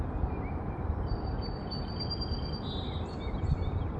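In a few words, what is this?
songbird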